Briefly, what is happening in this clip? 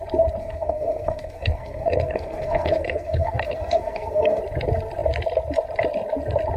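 Muffled underwater sound picked up by a submerged camera: a steady hum over a low rumble, with scattered faint clicks and crackles.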